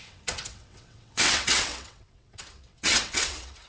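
Air impact wrench hammering on a 14 mm bracket bolt on a transmission case, in three short bursts, the second the loudest.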